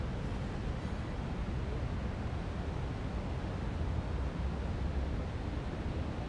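Steady city street noise: a continuous low rumble with hiss over it, with no distinct events.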